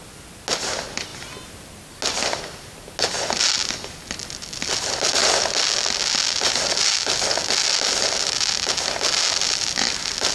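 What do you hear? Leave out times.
Fireworks going off.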